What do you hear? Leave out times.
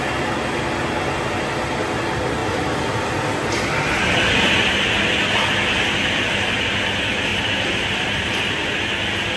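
Seydelmann K604 bowl cutter running empty with a steady mechanical whir.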